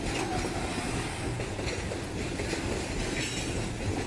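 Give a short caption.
Loaded freight wagons (boxcars and covered hoppers) rolling steadily past.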